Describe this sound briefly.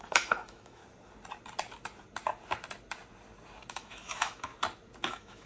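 A knife box being opened by hand.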